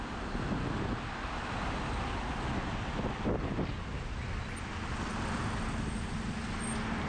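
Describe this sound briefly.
Road traffic.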